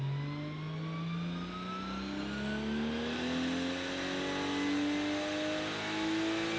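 Toyota Supra's factory turbocharged B58 inline-six making a full-throttle pull on a chassis dyno, its note rising steadily in pitch through one long run. A hiss grows in about halfway through.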